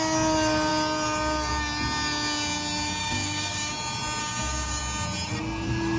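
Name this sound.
electric drill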